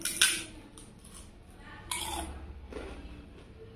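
Crunchy bites and chewing of fried papad: two loud crackling crunches, the first under a second in and the second about two seconds in, with a few smaller crackles between.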